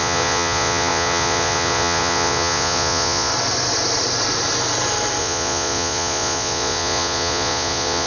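Homemade 2x72 belt grinder running with nothing on the belt, its 1.5 hp, 3450 RPM Dayton single-phase electric motor driving the sanding belt at speed. It gives a steady hum under an even hiss.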